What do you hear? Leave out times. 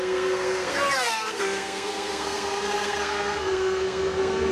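Racing engines at high revs running along a straight.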